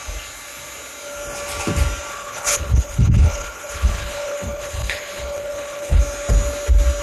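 Small battery-powered handheld mini fan running: its motor gives a steady hum that starts about a second in and drops in pitch as the fan is switched off and winds down near the end. Several low thuds come in between, the loudest about three seconds in.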